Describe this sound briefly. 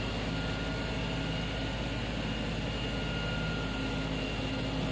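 LS XR3135 compact tractor's diesel engine running steadily as its front loader works, with a thin high whine over the engine note.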